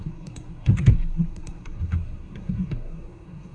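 Computer keyboard keystrokes: an irregular scatter of sharp clicks and dull taps as shortcut keys are pressed.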